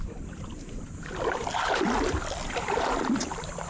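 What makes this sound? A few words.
water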